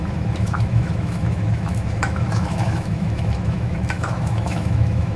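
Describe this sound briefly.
Thick coconut-milk broth with shrimp and squash simmering in a stainless steel pot, with small bubbling pops and now and then a spatula tapping and scraping in the pot, over a steady low hum. The broth has thickened and the dish is nearly cooked.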